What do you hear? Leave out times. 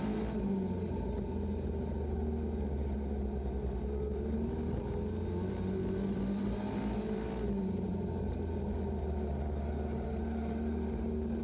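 Super Pro Truck's racing engine heard from inside the cab at racing speed.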